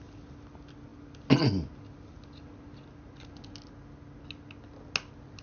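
A short vocal sound from a man about one and a half seconds in, falling in pitch. After it, faint small clicks of a precision screwdriver turning tiny screws in a plastic lens housing, with one sharper click near the end, over a faint steady hum.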